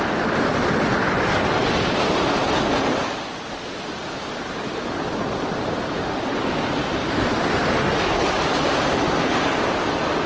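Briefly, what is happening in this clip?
Sea waves breaking and washing in.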